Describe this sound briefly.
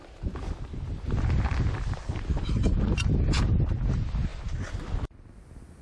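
Wind buffeting the microphone over crunching footsteps in snow, with a few sharp scraping clicks.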